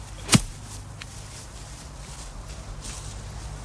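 A single sharp strike of a golf club, a nine-iron, hitting the ball out of long rough grass, about half a second in.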